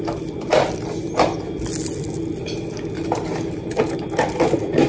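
Scattered knocks and taps as a rolled tube is handled and rolled on a granite countertop, a few sharp ones spaced out, then a quick cluster near the end, over a steady faint hum.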